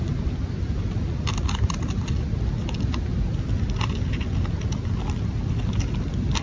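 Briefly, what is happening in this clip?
A small animal chewing at a backpacking tent, heard from inside as irregular quiet clicks and crinkles over a steady low hiss.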